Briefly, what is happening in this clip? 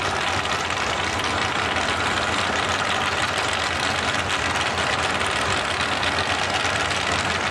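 Drag race car engines idling steadily near the starting line, a constant engine rumble with no revving or launch.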